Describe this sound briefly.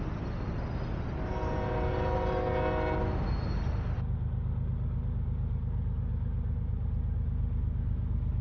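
Diesel locomotive horn sounding the grade-crossing signal, long, long, short, long, over the steady low rumble of the passing train. The horn's several notes sound together as one chord.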